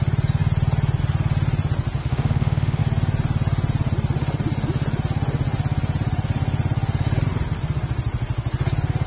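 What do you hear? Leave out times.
Suzuki Raider 150 Fi's single-cylinder four-stroke engine running steadily at low revs as the motorcycle rides over a rough, rutted dirt track.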